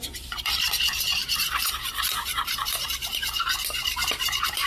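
A spoon stirring a thick honey mixture in a small stainless-steel cup: rapid scraping and clinking against the cup's sides, starting about half a second in.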